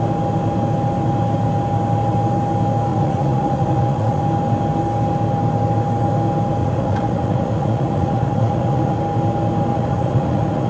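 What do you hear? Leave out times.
Steady cabin noise of a Boeing 777-200LR climbing after takeoff: its GE90 turbofan engines and rushing airflow, heard from inside the passenger cabin, with one steady high hum running through the noise.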